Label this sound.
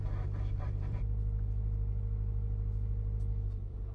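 car engine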